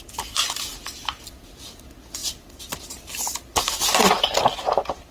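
Sheet of paper being folded and creased by hand into a paper airplane: scattered soft rustles and clicks of the paper, busier and louder about four seconds in.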